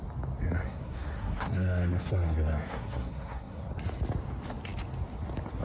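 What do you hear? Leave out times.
A steady insect chorus, with footsteps and light handling taps as the person holding the camera moves about.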